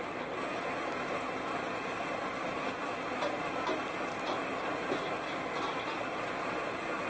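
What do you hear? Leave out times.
A seine fishing boat's engine running steadily.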